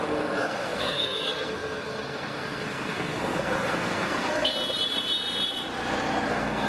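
Road traffic passing close by, with engines running. A vehicle horn beeps briefly about half a second in and again for about a second near the middle.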